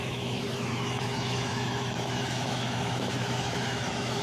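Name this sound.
excavator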